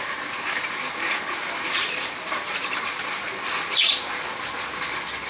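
Mynas calling with short chirps, one loud harsh call about three and a half seconds in, over a steady background hiss.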